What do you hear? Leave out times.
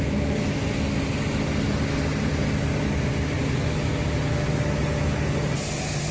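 Steady drone of heavy machinery: a constant low hum with a few steady tones under a hiss.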